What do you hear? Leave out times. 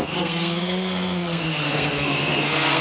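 FPV drone's electric motors and propellers buzzing steadily, picked up by its onboard camera.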